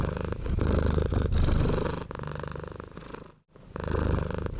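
Domestic cat purring close up, swelling and fading with each breath. It cuts out briefly about three and a half seconds in, then resumes.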